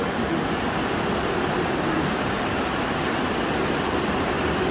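Steady rain heard from under a corrugated metal roof: a loud, even hiss that does not let up.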